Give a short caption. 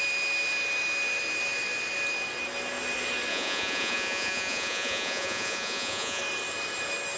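Corded electric leaf blowers running steadily, a high motor whine over a rush of air, blowing rainwater off wet asphalt.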